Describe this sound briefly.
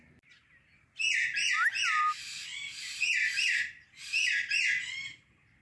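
Indian ringneck and Alexandrine parakeets calling.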